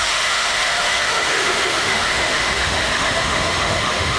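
Motorized ice auger running steadily as its spiral bit bores a fishing hole through lake ice.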